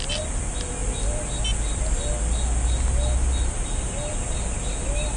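Hunting hounds baying in the distance on a boar trail, a short rising-and-falling cry about twice a second, over a steady high insect drone.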